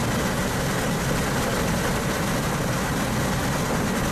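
Steady in-cabin drone of a Mazda RX-8 on track: its two-rotor rotary engine running along with tyre and wind noise, with no change in pitch.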